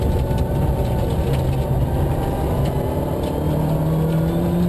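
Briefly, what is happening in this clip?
Nissan Micra K11 rally car's engine heard from inside the cabin, worked hard at high revs on a gravel stage.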